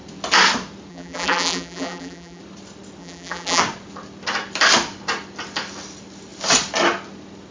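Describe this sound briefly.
Chef's knife rough-chopping an onion on a plastic cutting board.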